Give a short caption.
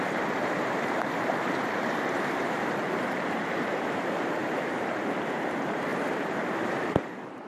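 A swollen, muddy river in flood rushing steadily.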